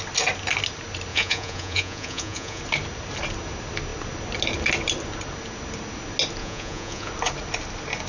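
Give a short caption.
A person chewing food, with a metal fork now and then clicking and scraping sharply against a china plate.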